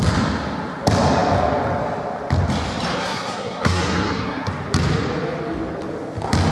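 A rubber ball thudding sharply on hands and floor about six times, roughly a second apart, each thud echoing around a large sports hall.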